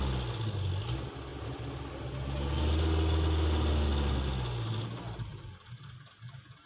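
A vehicle engine revs hard under load in deep mud, in two long swells of a couple of seconds each, then dies back toward the end.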